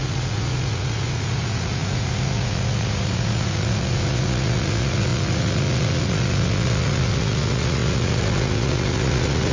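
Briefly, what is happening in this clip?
A steady low hum with a faint hiss, slowly growing louder, with no distinct events.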